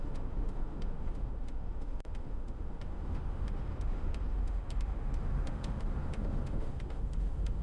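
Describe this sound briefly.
Steady low rumble of a car on the move.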